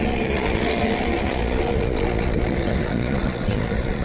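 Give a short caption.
Northern Class 195 diesel multiple unit's underfloor diesel engines running under power as the train moves along the platform.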